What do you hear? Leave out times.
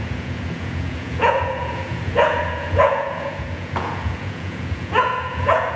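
A dog barking, about eight short barks in groups of two or three, over a steady fan-like whir.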